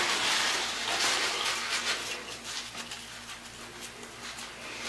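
Paper towel rustling and crinkling as it is crumpled and twisted into a thin rope by hand, louder in the first couple of seconds, then fading to faint handling noise.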